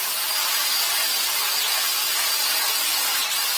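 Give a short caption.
High-pressure sewer jetter spraying water through its hose nozzle to flush a blocked drain line, a loud steady hiss.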